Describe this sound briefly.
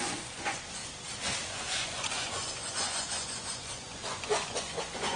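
Compressed-air hiss of a premix concrete spray-up gun, coming and going in several short surges as the mix is sprayed into the form.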